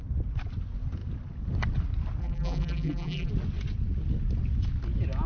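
Wind buffeting the microphone, a steady low rumble, with scattered light clicks and knocks.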